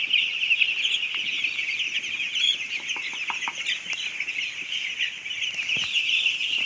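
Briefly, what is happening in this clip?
A large flock of young chicks peeping together: a dense, continuous, high-pitched chorus of overlapping cheeps.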